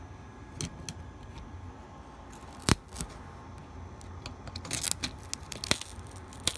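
Plastic parts and adhesive of a Boogie Board Jot 4.5 LCD writing tablet being pried apart with a metal tool: scattered clicks and crackles, one sharp snap about two and a half seconds in, then a quicker run of crackling and ticks in the second half.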